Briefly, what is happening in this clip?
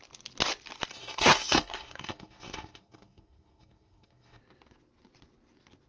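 Trading-card pack wrappers being torn open and crinkled, with cards slid and shuffled by hand, in several bursts of rustling with short quiet gaps between them.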